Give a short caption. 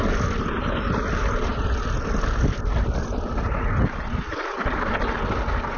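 Wind rushing over a GoPro's microphone with a mountain bike's tyres rolling and rattling over loose rock and gravel on a steep, rocky descent.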